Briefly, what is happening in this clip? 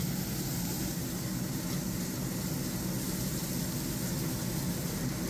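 Chicken breasts sizzling on a commercial gas char-grill over a steady low mechanical hum of kitchen equipment, with a few faint clicks of metal tongs on the grill.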